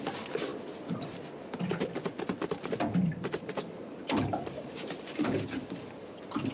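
Fish pieces being shaken in a lidded plastic container of coating mix: irregular knocking and rattling in two spells.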